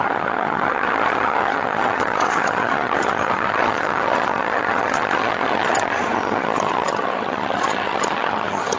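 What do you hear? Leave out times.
Steady outdoor background hiss with a few light clicks and taps scattered through it.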